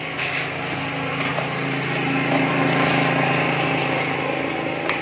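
Engine hum of a passing motor vehicle, steady in pitch, growing louder to a peak about halfway through and then fading away. A couple of light clicks sound near the end.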